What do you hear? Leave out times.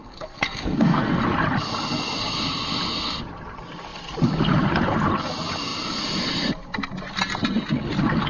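Diver breathing through a scuba regulator close to the microphone: a hiss on each inhale.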